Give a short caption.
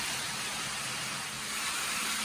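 Kato N gauge Shinkansen model trains running on the layout's track: a steady whirring hiss of small motors and wheels on rail that swells and eases a few times as the trains move about.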